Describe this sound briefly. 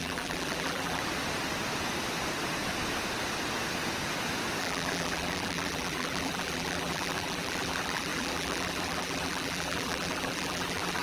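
Steady, unbroken rush of Brooks Falls, white water pouring over the lip of the falls.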